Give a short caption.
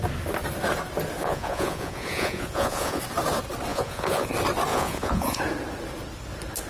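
Hands working electrical wires into a small wire connector against a truck's headliner: light rubbing and rustling with a few short clicks.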